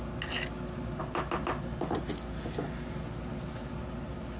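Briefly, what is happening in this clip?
A hand file rasping across a cast silver bullet in two short strokes.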